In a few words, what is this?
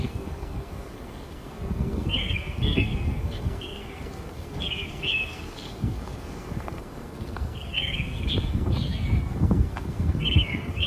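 bird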